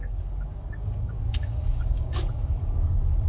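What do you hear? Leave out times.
Car cabin sound while driving in town.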